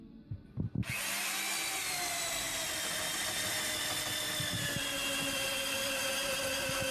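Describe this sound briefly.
Heavy-duty electric drill boring through a wood framing stud: a few knocks.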